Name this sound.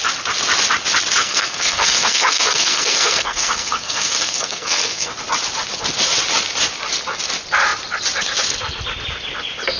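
footsteps in leaves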